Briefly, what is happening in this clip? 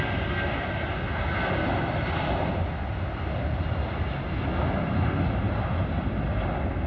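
Boeing 757-200 freighter's two turbofan engines at takeoff power.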